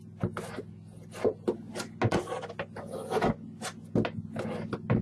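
Hands pressing a chipboard box down onto a card base: irregular soft taps, knocks and rustles of board and card being pressed and smoothed.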